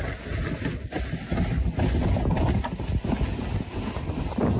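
A kayak hull sliding fast downhill over snow and dry grass, a rough scraping rumble that grows louder about one and a half seconds in as it picks up speed, with wind buffeting the microphone.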